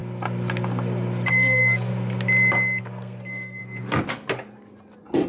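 Microwave oven running with a steady hum, then three short beeps about a second apart as its cycle ends; the hum stops and a few knocks and clatters follow.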